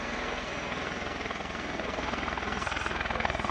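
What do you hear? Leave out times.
Boeing CV-22B Osprey tiltrotor running in helicopter mode, its twin turboshaft engines and proprotors making a steady rotor and turbine noise as it lifts off and moves away.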